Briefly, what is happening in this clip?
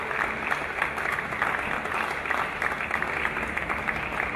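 Audience applauding: a crowd of people clapping steadily.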